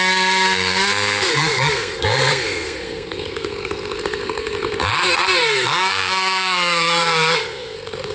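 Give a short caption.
Stihl 500i two-stroke chainsaw fitted with a Westcoast Saws Barkbox muffler, cutting a log at full throttle. It makes several cuts and drops back to a lower idle between them.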